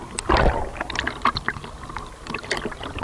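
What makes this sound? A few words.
water splashing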